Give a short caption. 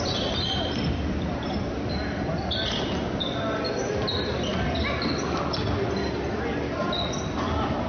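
Basketball dribbled on a hardwood gym floor, bouncing now and then, over the chatter of spectators in a large, echoing gym.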